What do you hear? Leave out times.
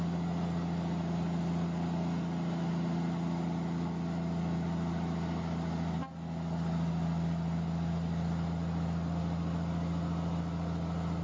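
Scania P380 truck's diesel engine pulling at steady revs in a low gear, hauling a heavy crane-laden lowboy trailer slowly up a steep grade.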